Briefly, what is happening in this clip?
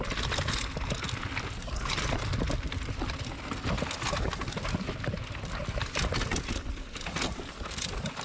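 Mountain bike descending a rough dirt-and-rock trail: tyres rolling and crunching over stones, with the bike clattering and rattling over bumps, under a steady rumble of wind buffeting a chest-mounted camera's microphone.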